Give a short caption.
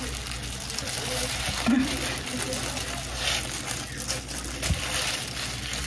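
Disposable plastic gloves crinkling and rustling as hands roll and press a gimbap of seaweed and filling on a wooden cutting board.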